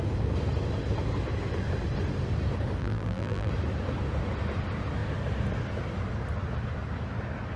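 Freight train boxcars rolling along the rails, a steady low noise that grows gradually fainter as the end of the train moves away.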